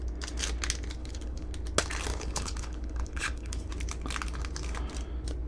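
Foil Yu-Gi-Oh booster pack wrapper being torn open and crinkled by hand: a run of crackling rustles, with the sharpest snap about halfway through.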